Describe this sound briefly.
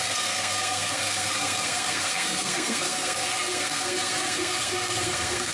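Bone-in meat and potato chunks frying in oil in an aluminium pot, a steady sizzle with a few light clinks, over a steady hum.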